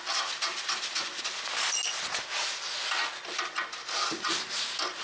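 Hands working at the top of a snowblower's auger worm-gear housing after it has been greased: a run of quick, irregular scrapes and clicks of metal handling.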